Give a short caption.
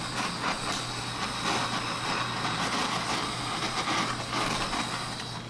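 Handheld kitchen blowtorch flame running steadily as it caramelizes sugar on a cream crepe, with small crackles from the melting sugar.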